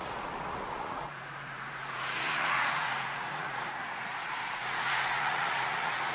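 Audi A6 ultra driving by on an open road: tyre and road noise swelling about two seconds in and easing off, then rising again, over a steady low hum.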